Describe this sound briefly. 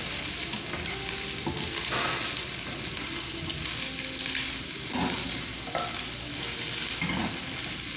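Shredded chicken, green bell pepper and onion sizzling in a non-stick frying pan as a spatula stirs them, scraping and knocking against the pan several times.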